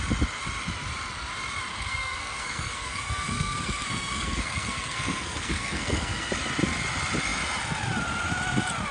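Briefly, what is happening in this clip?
Traxxas E-Revo RC truck's electric motor and drivetrain whining as it drives and pushes snow with a plow, the pitch wavering with the throttle.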